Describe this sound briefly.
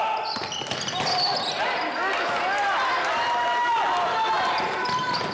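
Basketball being bounced on a gym's hardwood floor.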